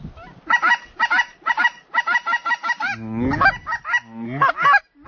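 Geese honking and clucking in quick, overlapping calls that start about half a second in, with a longer, lower honk breaking upward near the middle.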